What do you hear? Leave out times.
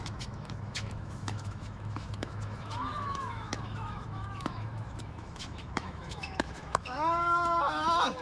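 A pickleball rally.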